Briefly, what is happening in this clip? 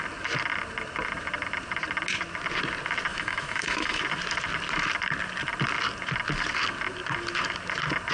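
Sticky glitter slime mixture being stirred and worked by hand in a plastic tub as activator is mixed in: a continuous wet crackling with many small sharp clicks and pops. The mixture is very sticky and not setting into slime.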